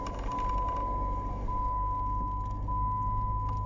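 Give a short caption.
Car engine running, heard from inside the cabin while driving on a wet road, with road noise and an engine note that shifts a few times.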